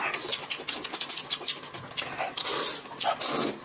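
Noodles being eaten: quiet chewing and mouth-smacking clicks, then two short slurps in the last second and a half.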